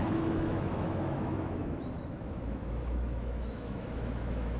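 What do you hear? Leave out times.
Road traffic on a city avenue: vehicles pass one after another with a low rumble.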